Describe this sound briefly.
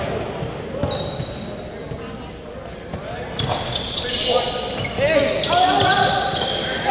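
Basketball game in a large gym, echoing: the ball bounces on the hardwood floor, short high squeaks come and go, and voices of players and spectators call out throughout.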